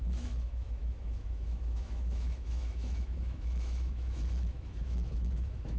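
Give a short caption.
Steady low rumble of a moving passenger train heard from inside the coach, loud and continuous, with a few faint ticks.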